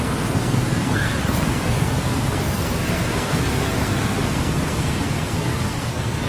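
Steady low rumbling background noise, with a faint short high squeak about one and a half seconds in.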